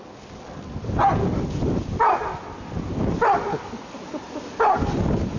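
Black Labrador retriever barking four times, about a second apart, each bark falling in pitch.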